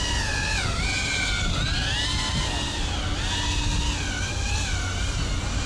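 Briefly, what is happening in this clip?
FPV quadcopter's motors and propellers whining. The pitch glides up and down continuously as the throttle changes, over a low rumble.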